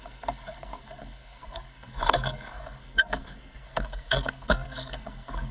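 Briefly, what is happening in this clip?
Whitewater rapids rushing and splashing around an oar-rowed inflatable raft, with a steady low rumble and many irregular sharp splashes and taps of spray hitting the boat and its camera.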